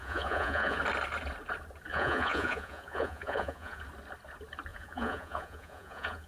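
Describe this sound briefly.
Bow of a small wooden sailing dinghy rushing and splashing through choppy water.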